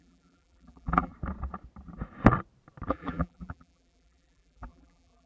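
Bath water sloshing and splashing in a tub in a few irregular bursts as a person in a soaked coat moves about, with a short last splash near the end.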